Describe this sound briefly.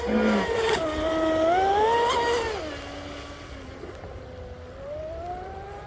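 Fast electric RC offshore boat running at speed: its low-kV brushless motor whines.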